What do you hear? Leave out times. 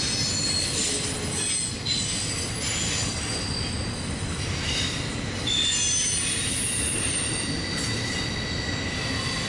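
Intermodal freight train's cars rolling through a curve, the wheels squealing in several overlapping high-pitched tones that come and go over a steady rumble.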